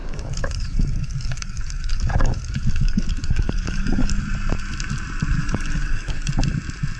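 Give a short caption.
Underwater sound over a rocky reef.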